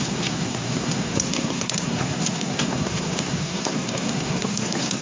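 Red oak logs burning in a wood fireplace, crackling faintly with scattered sharp pops and ticks, a few louder ones about one and a half seconds in and a quick cluster near the end.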